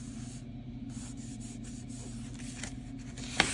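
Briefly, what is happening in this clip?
Steady low hum with a faint hiss.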